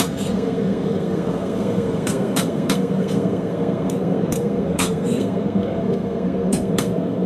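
Hand hammer striking a hot D2 steel straight-razor blank on a flat steel tool top: about a dozen light, irregular strikes, often in quick pairs or threes, over a steady low hum. This is the last forging heat, with the blade being worked straight.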